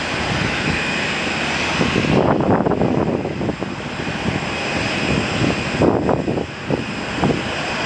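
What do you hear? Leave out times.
Jet airliner engine noise: a steady high-pitched whine over a rushing rumble that swells and dips, heard while the Boeing 737-800 is pushed back by its tug.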